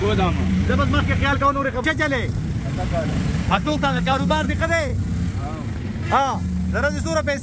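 Auto-rickshaw engine running steadily as it drives through traffic, heard from inside the open passenger cabin under people's talking voices.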